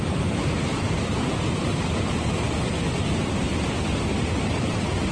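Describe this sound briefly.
River water pouring over a weir and churning below it in white-water rapids.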